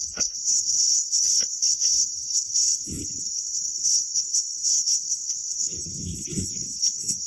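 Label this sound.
insects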